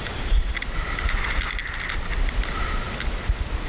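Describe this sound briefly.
Wind buffeting the microphone in uneven gusts over the flow of a shallow, rocky river, with a few faint clicks and rustles of gear.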